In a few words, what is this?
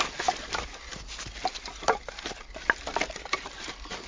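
firewood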